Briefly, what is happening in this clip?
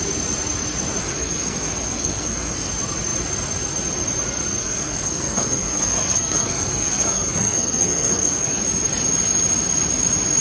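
A high, thin insect drone holding one pitch, creeping slightly higher, over a steady hiss that slowly grows louder.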